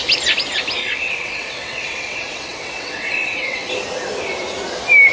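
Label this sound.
bird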